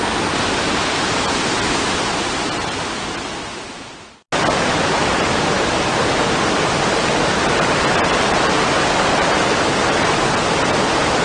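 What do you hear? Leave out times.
Rapids and a small waterfall on a rainforest stream, a steady rush of water running high and brown after rain.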